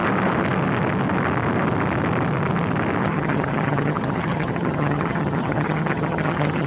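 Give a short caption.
Thor booster's liquid-fuel rocket engine firing through liftoff and climb: a steady, dense rumble whose higher part slowly fades as the rocket climbs away.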